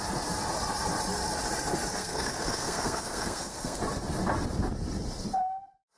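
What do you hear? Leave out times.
GWR 5600 class 0-6-2 tank engine no. 5643 moving slowly past, wheels clicking over the rail joints, with steam hissing.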